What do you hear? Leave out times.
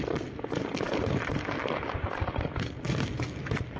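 Fireworks display: aerial shells bursting in quick succession, a dense run of overlapping bangs and crackles.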